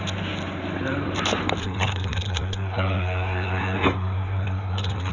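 Power window motor in a 1969 Buick Electra's door running the glass with a steady low hum, with a sharp click about three and a half seconds in.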